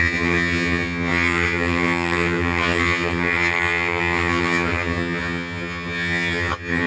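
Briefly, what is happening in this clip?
A 450-class race quad's single-cylinder four-stroke engine, heard from on board, revving up and down continually as the rider works the throttle through a wooded trail, with rushing wind noise.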